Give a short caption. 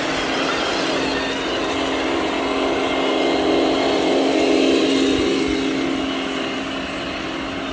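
Electric motors and gearboxes of several radio-controlled scale crawler trucks whining as they drive through a muddy puddle, the pitch rising and falling with the throttle.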